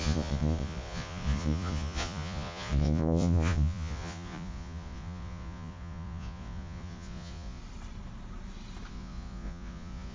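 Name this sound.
car engine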